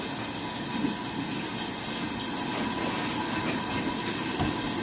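Beef pan-frying on the stove, a steady sizzling hiss.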